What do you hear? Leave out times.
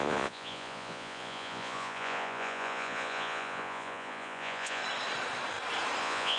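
A bird calling outdoors.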